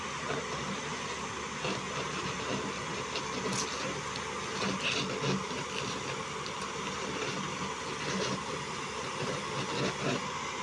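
JCB 205 tracked excavator running steadily under load as its boom, bucket and tracks work to move it off a lowbed trailer, with a few louder knocks about halfway through and again near the end.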